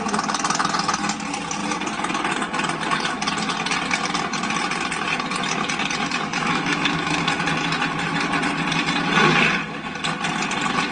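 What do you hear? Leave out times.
Rear-engine dragster's engine idling.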